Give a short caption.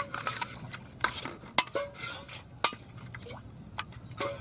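A steel spoon stirring wet ground coriander paste in a stainless steel bowl, mixing in salt and sugar, with frequent irregular clinks and scrapes of the spoon against the bowl.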